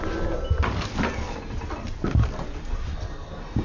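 A house door being opened, with a few scattered knocks and thumps.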